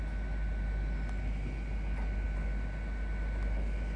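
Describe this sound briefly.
A train moving slowly over the track, with a steady low rumble and a high whine.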